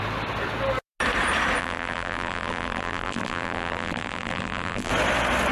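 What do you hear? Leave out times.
Outdoor street ambience dominated by steady road-traffic noise, in several short takes separated by abrupt cuts to silence.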